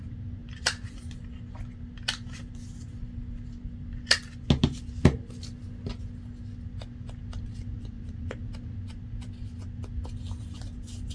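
Handheld corner rounder punch snapping through the corners of a paper tag: several sharp clicks a second or two apart in the first half, two of them heavier, followed by fainter ticking and paper handling.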